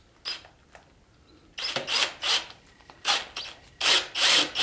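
Cordless drill spinning an oil-pump primer shaft in a Chevy 350 small-block, driving the oil pump to prime it and build oil pressure. It comes as a few short bursts from about two seconds in, then runs steadily from about four seconds in.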